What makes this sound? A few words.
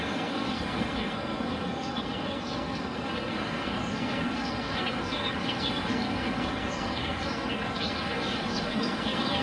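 birds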